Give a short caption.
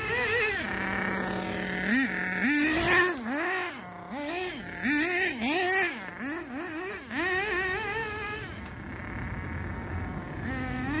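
Thunder Tiger EB4 S3 nitro RC buggy's .28 Pro two-stroke glow engine, running on 16% nitro fuel, revving up and down over and over as it is driven, with a few short spells of a steadier, lower note in between.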